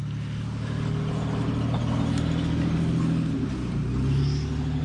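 An engine running steadily with a low, even hum, its pitch dipping briefly about four seconds in.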